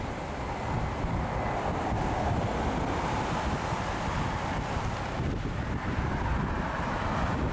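Gusty wind buffeting the microphone over the steady rush of an Airbus A320-232's IAE V2500 jet engines as the airliner slows on the runway after landing, the engine sound swelling slightly in the middle.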